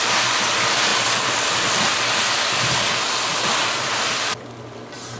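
Eggplant and eddo sizzling in hot oil in a wok as they are stirred, a steady frying hiss. About three-quarters of the way through, the sizzle cuts off suddenly, leaving a much quieter background with one faint click.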